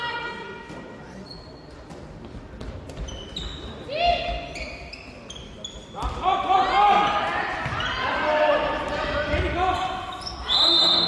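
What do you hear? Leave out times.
A handball being bounced and thrown on a sports-hall floor during play.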